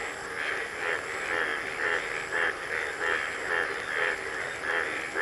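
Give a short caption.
A steady chorus of calling frogs, pulsing rapidly without a break.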